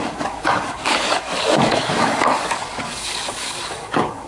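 A wrapped solar panel being pulled out of its cardboard box: the protective wrapping and cardboard rustle and scrape, with several sharp knocks as the panel catches against the box.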